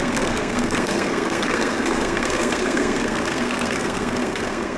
Dinant, Belgium - Charlemagne bridge
Inside the Charlemagne bridge, sound of the water collected in strange curved tubes. Water is flowing irregularly.